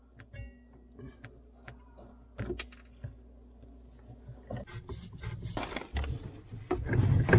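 Small metallic clicks and taps of tongue-and-groove pliers working the nut on a braided water supply line, a few with a brief ring. In the second half they give way to louder, denser handling rustle and knocks.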